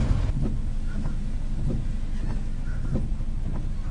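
Steady low rumble of a car's engine and tyres heard from inside the cabin, with a few faint knocks.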